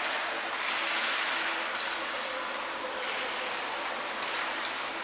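Ice hockey rink sound during play: skate blades scraping and carving on the ice as a steady hiss, with a few faint sharp clacks of sticks or puck, over a steady low hum.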